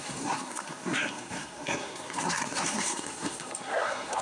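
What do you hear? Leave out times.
Working cattle and stock dogs.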